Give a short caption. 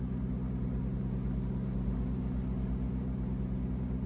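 Lamborghini Urus S twin-turbo V8 idling steadily through its quad exhaust.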